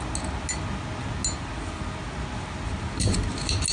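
Small metal clicks of a steel punch working in the back of an Archon Type B pistol slide to push out the spring-loaded extractor parts: a few faint ticks, then a quick cluster of louder clicks near the end as the parts come free.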